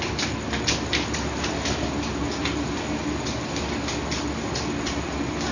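Dog claws clicking irregularly on a ceramic tile floor, a few sharp ticks a second, as two Siberian huskies shuffle their feet. A steady low hum runs underneath.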